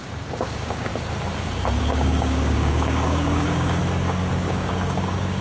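Steady rain with scattered drop clicks; about one and a half seconds in, a car engine comes in with a steady low hum that rises slightly in pitch as the car moves off.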